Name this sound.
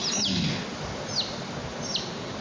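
chick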